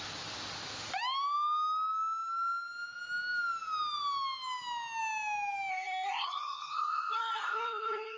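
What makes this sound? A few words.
ambulance siren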